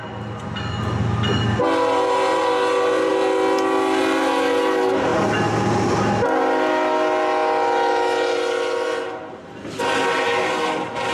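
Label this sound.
train horn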